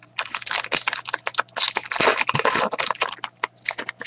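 Trading-card pack wrapper crinkling and tearing as it is ripped open: a dense run of crackles, loudest about two seconds in, thinning to scattered clicks near the end.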